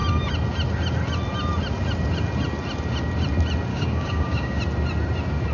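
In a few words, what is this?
crossing bell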